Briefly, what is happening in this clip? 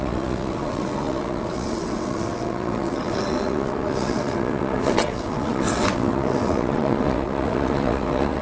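Car driving along a paved road, heard from inside the cabin: steady engine and tyre noise, with a faint tone that slowly rises and falls as the speed changes.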